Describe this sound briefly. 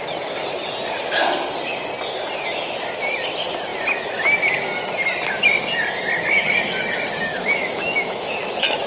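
Small birds chirping and singing over a steady background rush, with a few faint clicks and taps as a camping pot and stove are handled.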